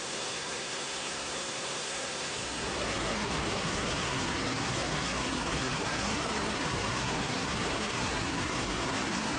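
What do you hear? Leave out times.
Steady rushing of a large waterfall.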